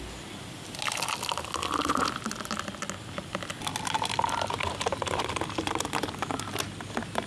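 Thin plastic cups crinkling and clicking as they are handled and filled with thick blended fruit pulp poured from a plastic jug: a scatter of small irregular clicks and crackles.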